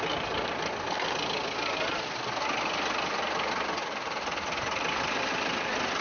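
Tractor engine running, a steady rough engine noise under outdoor background noise.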